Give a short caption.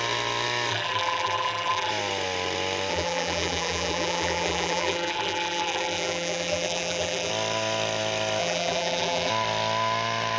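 Two-stroke petrol chainsaw ripping a log lengthwise, the engine running at high revs under load.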